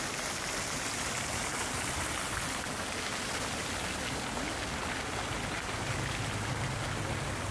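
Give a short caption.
Fountain jets splashing into a shallow pool: a steady hiss of falling water.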